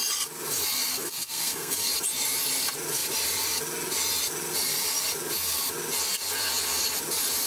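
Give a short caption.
Bench grinder's wire wheel brush scouring paint and rust off a steel part held against it: a steady, harsh scratching hiss with brief breaks now and then.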